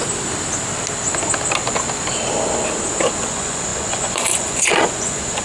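Hard plastic knocks and clunks as the battery pack comes free from the underside of a Ninebot mini self-balancing scooter and is set down, with a few sharp knocks in the second half. Behind them is a steady high buzz of insects.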